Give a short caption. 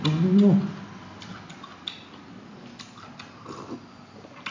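Close-up eating sounds from a man.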